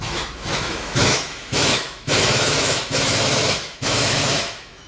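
A power tool run in about seven short bursts, each starting and stopping abruptly, the later ones longer and louder, with a fast rattling hiss.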